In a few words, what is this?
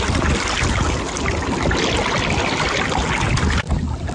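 kayak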